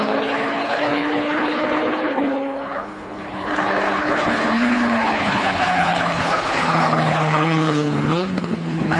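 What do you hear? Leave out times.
Race car engines revving hard through hairpin bends, one car after another. The pitch climbs through each gear and drops on lifts and downshifts, with some tyre squeal.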